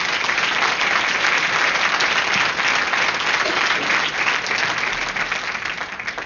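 Audience applauding: many people clapping steadily, easing off near the end and stopping.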